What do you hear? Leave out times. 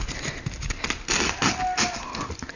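A calf's faint short bleat.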